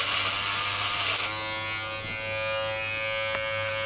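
Electric shaver buzzing while cutting through a moustache. About one and a half seconds in, the rasp of the cutting drops away and the shaver runs on with a steadier hum.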